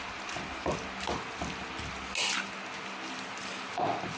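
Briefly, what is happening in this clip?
Metal utensil stirring sliced onions and wet chili paste in a bowl: irregular clinks and scrapes against the bowl with soft squishing, about ten in all, over a low steady hum.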